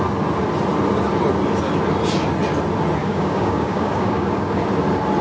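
Cabin running noise of a modern articulated tram under way: a steady rumble of wheels on rail and traction equipment, with a brief hiss about halfway through and passengers' voices faintly in the background.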